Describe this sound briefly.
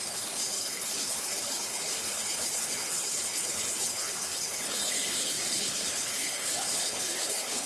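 Ribbon blender running: its electric motor and gearbox turning the ribbon agitator in the stainless steel trough, a steady rough mechanical noise with a strong hiss.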